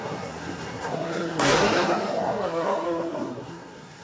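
A balloon bursts once, a sharp bang about one and a half seconds in that echoes briefly in the large hall, with people talking around it.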